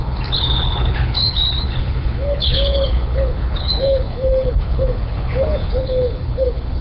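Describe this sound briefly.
Outdoor birdsong: scattered high chirps and short trills from small birds.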